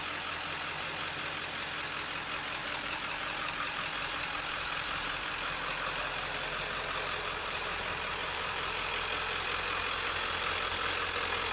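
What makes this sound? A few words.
diesel engine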